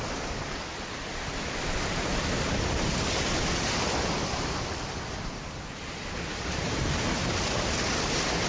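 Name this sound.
sea waves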